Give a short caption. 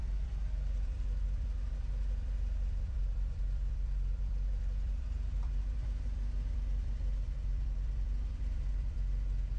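International Scout engine idling steadily at about 750 rpm, fully warmed up, heard from inside the cab.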